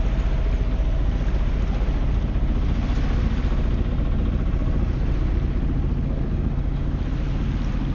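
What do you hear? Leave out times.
Sailboat motoring under its inboard engine, a steady low hum.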